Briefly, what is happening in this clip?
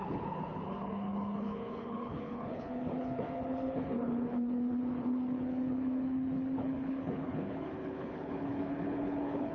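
Tokyu 2000 series electric train accelerating away from a station, heard from inside the car. The inverter and traction motors whine in several tones that climb steadily in pitch as it gathers speed, over the rumble of wheels on rail, with sharp clacks over rail joints later on.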